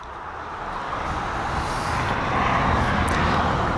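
A passing motor vehicle: a steady rushing noise with a low rumble, growing gradually louder throughout.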